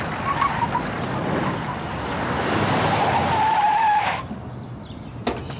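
A car driving up and skidding to a stop, its tyres squealing, ending suddenly about four seconds in. A sharp click follows about a second later.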